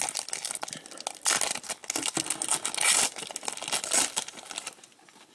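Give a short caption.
Foil wrapper of a baseball card pack being torn open and crumpled: a run of crinkling and ripping.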